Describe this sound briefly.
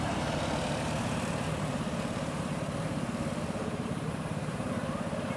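Tour coach's diesel engine running steadily as the bus approaches close by, a low engine note with a fast, even pulsing, over tyre and road noise.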